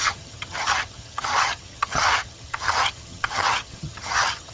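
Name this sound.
cat fur stroking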